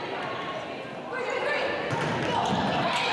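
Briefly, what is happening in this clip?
Volleyball rally in a gym.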